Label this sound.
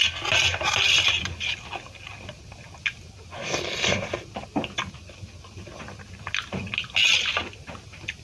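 cutlery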